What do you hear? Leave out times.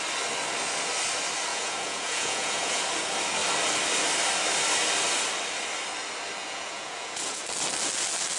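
Ground firework fountains spraying sparks, a loud continuous hiss.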